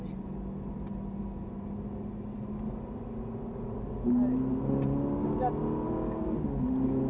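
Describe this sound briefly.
Ferrari 458 Italia's V8 engine heard from inside the cabin, running at steady revs through a bend.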